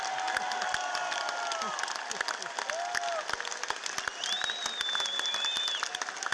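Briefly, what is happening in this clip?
Concert audience applauding and cheering: dense, continuous clapping with voices calling out over it, rising and falling.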